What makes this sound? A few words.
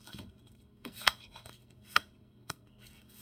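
trading cards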